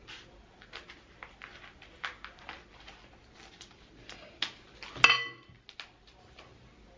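Crinkling and clicking of the plastic wrapper on a whole yellow pickled radish (danmuji) as it is cut and pulled open with scissors over a glass bowl. About five seconds in comes one loud clink against the glass bowl, which rings briefly.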